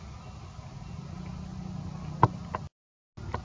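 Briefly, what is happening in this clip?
Steady low rumble of a vehicle engine running.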